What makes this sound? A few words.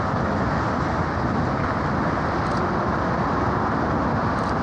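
ambient noise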